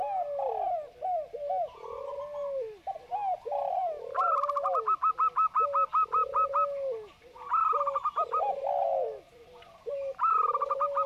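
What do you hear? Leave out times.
Several doves cooing together, a mix of spotted dove (tekukur), zebra dove (perkutut) and local puter dove.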